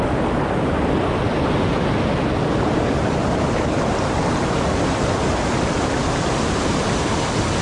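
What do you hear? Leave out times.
Steady rushing of river water over rock ledges and rapids.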